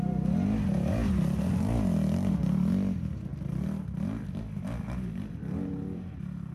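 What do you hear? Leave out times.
Enduro dirt bike engine revving up and down with quick, repeated throttle changes.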